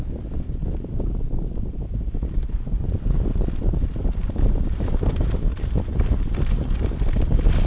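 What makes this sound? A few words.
wind noise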